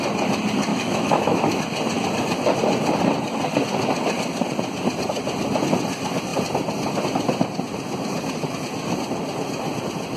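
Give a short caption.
Diesel locomotive engine chugging steadily under power, with the rumble of the moving train.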